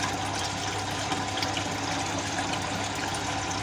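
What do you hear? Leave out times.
Aquarium pump and aeration running: steady splashing, bubbling water over a low, even motor hum.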